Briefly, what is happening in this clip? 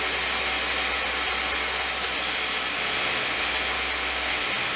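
Table saw motor spinning a diamond cup wheel, a steady high whine.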